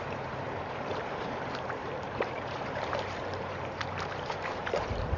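River water flowing, a steady rush with scattered small ticks and splashes.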